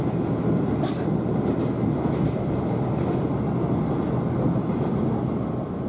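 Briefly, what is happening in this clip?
Moka Railway diesel railcar heard from inside the cabin while under way: a steady, loud engine drone and wheel-on-rail rumble, broken by a few sharp clicks of the wheels over rail joints.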